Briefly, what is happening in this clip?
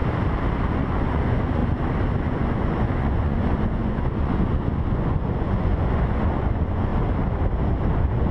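Wind rushing over a helmet camera's microphone at track speed, largely covering a Honda CBR1000RR's inline-four engine. The engine note is heard faintly under the wind, its pitch rising and falling with throttle and gear changes.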